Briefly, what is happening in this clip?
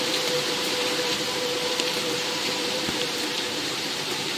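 Steady rain, an even hiss with a few faint drop ticks, over a faint steady tone.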